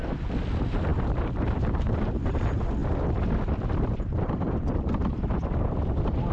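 Strong wind buffeting the microphone over the rush of water along the hull of a Farr 280 sportsboat sailing at speed. A few short clicks and knocks come in the second half.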